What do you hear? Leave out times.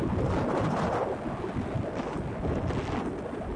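Steady, loud wind rumble buffeting the microphone of a camera riding on a moving motorbike, with road noise mixed in.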